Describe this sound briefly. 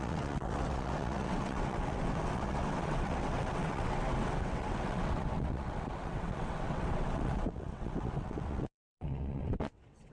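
Road noise inside a moving car: a steady low rumble of tyres and engine.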